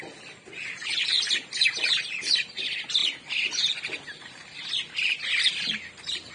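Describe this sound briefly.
A large flock of mynas chattering and squawking, with many calls overlapping without a break.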